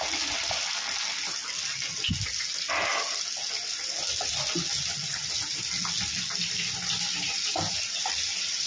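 Kajjikayalu, half-moon stuffed maida pastries, deep-frying in hot oil in a kadai: a steady sizzle of bubbling oil, with a few faint pops and clicks.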